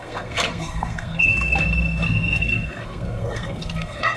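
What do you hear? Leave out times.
Close-miked eating sounds: wet chewing, lip smacking and finger licking from people eating curry and rice by hand, heard as many short clicks.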